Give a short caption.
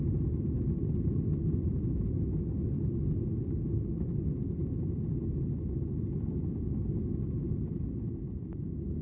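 Steady low roar of a jet airliner's engines and airflow heard inside the cabin while climbing after takeoff.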